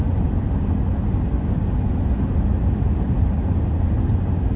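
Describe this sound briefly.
Camper van driving at motorway speed, heard from inside the cab: a steady low rumble of engine and tyre noise.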